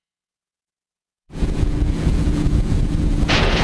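Silence for about a second and a half, then a wakeboard tow boat's engine starts up in the mix abruptly, running steadily with wind on the microphone and rushing water. A hiss of spray grows louder near the end.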